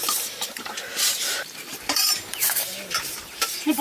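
Spoons scraping and clinking against metal plates as people eat, in a rapid series of short clicks and scrapes.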